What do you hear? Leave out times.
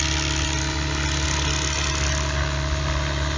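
Align T-Rex 700E electric RC helicopter in flight in idle-up, its main rotor and brushless motor running at a raised head speed with a steady whine.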